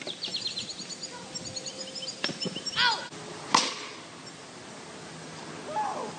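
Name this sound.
wiffle ball bat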